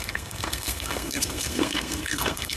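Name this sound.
chewing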